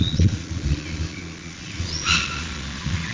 Soundscapes > Urban
sitting by the Virgin Mary statue at Our Lady Queen of Peace in Pitman, New Jersey 2025 05 13-12 49 49
Recorded while sitting by the Virgin Mary statue at Our Lady Queen of Peace in Pitman, New Jersey.
field-recording, outside, suburban